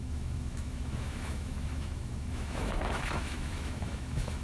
Clothing Ruffle 03-2
Foley of the soft rustling of some clothes.